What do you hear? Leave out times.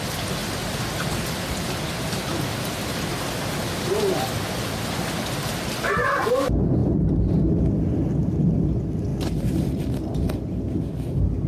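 Heavy rain falling in a steady hiss.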